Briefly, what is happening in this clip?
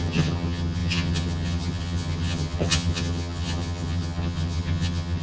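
Scattered light clicks and taps of a hand working the brake booster's mounting nuts loose at the firewall, over a steady low hum.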